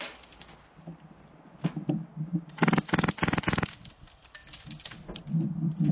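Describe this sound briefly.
Airsoft gunfire and gear clatter: sharp clicks in scattered groups.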